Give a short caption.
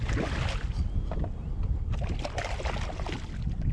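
Hooked redfish thrashing and splashing at the surface beside the boat as it is brought in by hand, in two bouts, over a steady wind rumble on the microphone.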